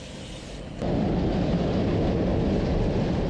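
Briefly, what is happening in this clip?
Wind buffeting the microphone of a camera on a moving bicycle.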